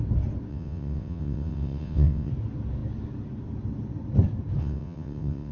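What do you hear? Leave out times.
Road and engine noise inside a moving car's cabin: a steady low rumble.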